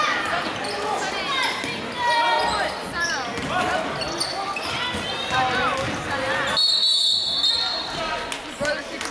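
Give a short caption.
Basketball game in a school gym: players and spectators calling out over a ball bouncing on the hardwood.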